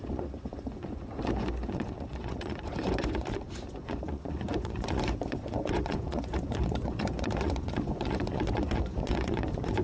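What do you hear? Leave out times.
Tramper off-road mobility scooter driving over a rough chalk-and-stone track: a dense, continuous crackle of tyres crunching on loose stones and the machine rattling, over the steady low hum of its electric drive.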